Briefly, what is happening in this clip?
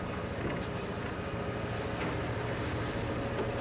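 Engine of a forestry machine with a hydraulic timber crane running steadily, with a whine that slowly rises and falls in pitch as it works.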